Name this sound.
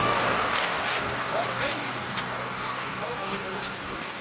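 passing vehicle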